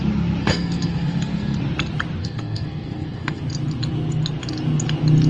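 Scattered small crackles and ticks from hot oil in a miniature frying pan as freshly fried fritters drain in a stainless-steel colander above it, with one sharper click about half a second in. A low steady hum runs underneath and grows louder near the end.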